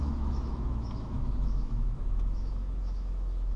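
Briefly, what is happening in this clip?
Audi S3 Sportback's turbocharged four-cylinder engine heard from inside the cabin, pulling through town.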